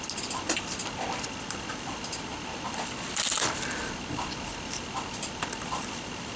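Light taps and rustles of paper stickers and cardstock being handled, with a short, loud crinkle of the clear plastic sticker sheet about three seconds in.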